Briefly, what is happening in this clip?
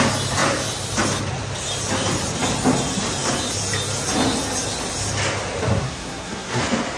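Sheet-metal workshop noise.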